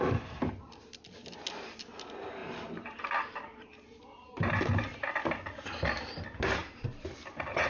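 Glass and plastic food-storage containers clinking and clattering as they are set down and stacked on a cupboard shelf: a string of separate knocks, the loudest just after the start and around four and a half, six and a half and seven and a half seconds in.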